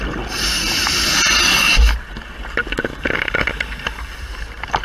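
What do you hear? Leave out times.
Scuba diver breathing underwater through a regulator.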